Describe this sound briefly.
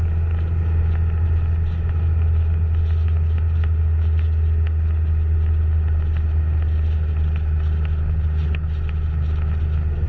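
Engine of a vehicle following the cyclists, a steady low drone.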